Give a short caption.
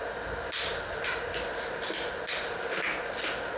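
Irregular light clicks and knocks of kitchen utensils and dishes being handled at a counter, about a dozen in all.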